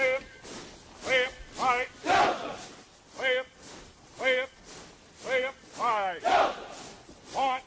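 Men's voices shouting short, sharp calls about once a second, cheering on a soldier doing a hex-bar deadlift, with louder, rougher yells about two and six seconds in.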